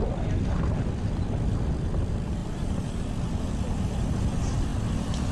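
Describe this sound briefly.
Wind rushing over the camera microphone on a moving road bike, with tyre and road noise underneath.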